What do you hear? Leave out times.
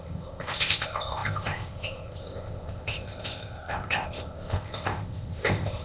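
Lemon juice dripping and small splashes of water as a lemon half is squeezed by hand into a glass bowl of water and vinegar.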